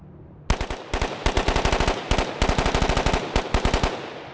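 Rapid gunfire: a fast string of shots at roughly ten a second, with a few brief pauses, starting under a second in and stopping about four seconds in.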